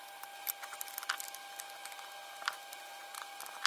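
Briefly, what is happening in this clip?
A 5/16 inch wrench and a screwdriver snugging up the screws and nuts that hold a glow cup to a plastic battery box: scattered light clicks and scrapes of tool on hardware. A faint steady high hum runs underneath.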